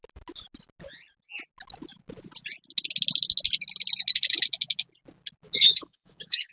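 Caged lovebirds chirping: a fast, shrill run of high chirps starting about three seconds in and lasting about two seconds, then a few short chirps near the end, over faint scattered clicks.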